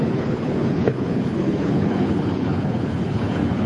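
Steady low rumbling noise, with a single sharp click about half a second in.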